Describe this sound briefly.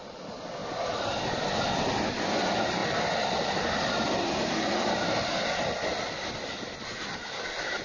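JR West Special Rapid electric multiple-unit train passing at speed.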